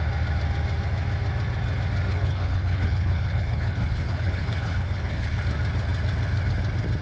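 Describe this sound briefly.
GE C36-7i diesel-electric locomotive's 16-cylinder diesel engine working under load as it pulls a freight train away, a steady low drone that grows louder as the locomotive draws near.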